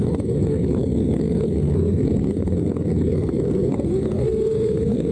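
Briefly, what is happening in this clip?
Many motorcycle engines idling and revving together, pitches rising and falling over one another.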